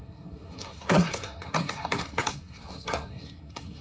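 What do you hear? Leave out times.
Skateboard hitting a wooden ledge and the concrete floor during a nose plant.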